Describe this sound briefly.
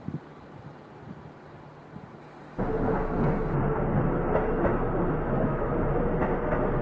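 Yellow Seibu electric commuter train running past close by.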